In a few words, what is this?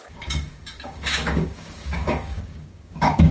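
home gym machine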